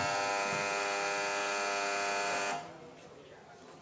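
A loud, steady electric buzz from the cremation furnace, one unchanging tone that starts abruptly and cuts off after nearly three seconds.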